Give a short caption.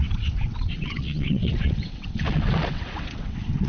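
Water sloshing and splashing around a person wading waist-deep while hauling in a thrown cast net by its rope, with wind on the microphone.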